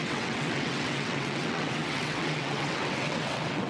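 A pack of racing quads (ATVs) running flat out along the track, their engines merging into one steady, dense drone.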